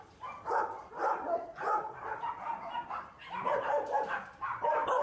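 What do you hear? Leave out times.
Many kennelled dogs barking continuously, their barks overlapping with no break.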